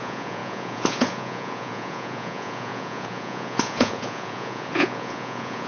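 A cat's paw tapping against a laptop screen: a few sharp taps, in two quick pairs and then one more, over a steady hiss.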